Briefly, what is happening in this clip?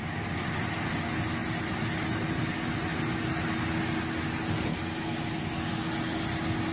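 Osprey 2000 high-pressure water-jetting head and its truck running, a loud steady hiss of water jets blasting line paint off the pavement.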